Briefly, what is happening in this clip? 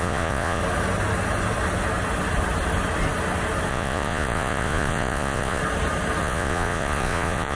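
Semi-truck diesel engine idling steadily, with a trailer's landing-gear crank being wound by hand.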